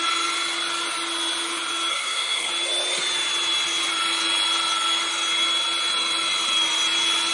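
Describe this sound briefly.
Electric handheld putty sanding machine running with a steady motor whine and the rubbing of its round pad on a puttied plaster wall.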